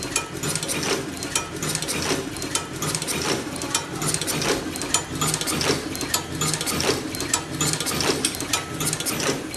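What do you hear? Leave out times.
Full servo double-end wire crimping machine running its automatic cycle, a steady, rapid run of mechanical clicks and clacks from its feed, cutting and crimping mechanisms as it processes wires and crimps terminals onto both ends.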